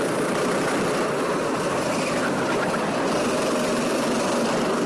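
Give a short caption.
Go-kart engine running steadily at speed, heard loud and close from the driver's seat.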